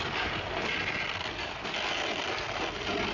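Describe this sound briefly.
Footsteps crunching through snow.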